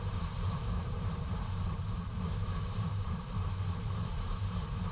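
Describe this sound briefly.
Steady rumble of riding along the road: wind buffeting the microphone of a moving camera, mixed with road noise from the tyres.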